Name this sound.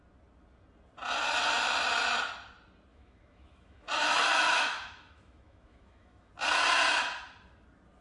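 macaw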